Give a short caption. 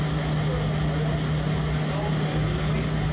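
Steady, unbroken hum from a radio-controlled scale crane truck running as its loader crane holds and slowly shifts a suspended concrete block.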